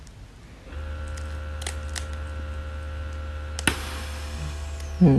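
Zespa wireless knee massager running with a steady electric hum from its vibration motor. The hum cuts out shortly after the start and starts again about a second later, as the automatic program changes. There is a sharp click past the middle and a brief loud low sound near the end.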